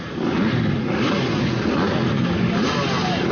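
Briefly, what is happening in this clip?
Many motocross dirt bike engines running and revving together at a start line, a dense, continuous mass of overlapping revs that rise and fall.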